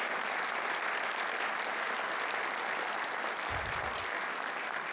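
Audience applauding steadily, with a short low thump about four seconds in.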